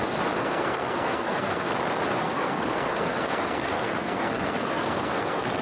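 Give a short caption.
Steady rushing noise of a road vehicle travelling at speed, tyre and wind noise with no clear engine note.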